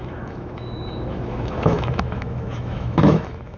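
Air conditioner being switched on: a short high beep about a second in, then two sharp knocks, over a low steady hum.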